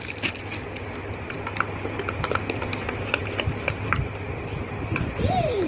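Metal spoon stirring powder and liquid in a stainless steel tumbler: a string of small, irregular clinks and scrapes against the steel. A short voice sound comes near the end.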